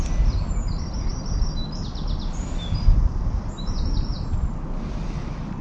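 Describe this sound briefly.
Steady low outdoor rumble, with a songbird calling over it.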